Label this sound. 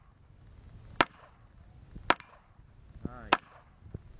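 handgun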